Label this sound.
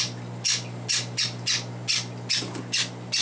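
bird chick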